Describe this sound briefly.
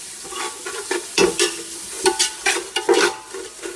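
Perforated metal spatula scraping and clicking against a large metal pot while stirring sliced onions frying in ghee, with a light sizzle underneath. The strokes come irregularly.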